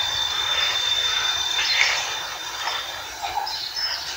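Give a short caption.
A tram running away along the track.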